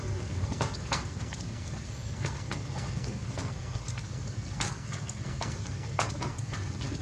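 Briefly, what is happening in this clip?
Outdoor ambience.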